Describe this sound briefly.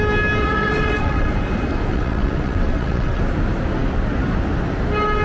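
A vehicle horn honking in street traffic.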